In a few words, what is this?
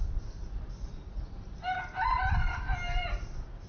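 rooster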